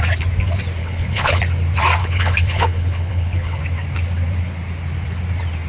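Hands sloshing and splashing in shallow muddy water while groping for fish: a few short splashes in the first three seconds, then quieter, over a faint low steady hum.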